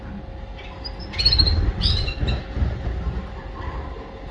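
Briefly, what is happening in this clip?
Canaries giving short, high chirping calls.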